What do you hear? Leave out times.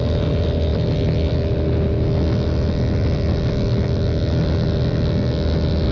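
KTM 1290 Super Duke's V-twin engine running steadily at a highway cruise of about 130 km/h, heard on board with wind rushing past.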